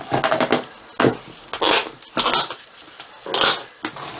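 Plastic food-storage box lid being fitted and pressed shut, giving a series of sharp plastic clicks and snaps: a quick cluster at first, then single snaps about a second apart as the lid seats and its clip tabs close.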